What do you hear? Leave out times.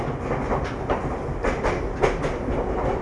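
Ryutetsu 5000-series electric train, recorded from inside the motor car KuMoHa 5001, running on jointed track: steady rumble with wheels clicking over the rail joints.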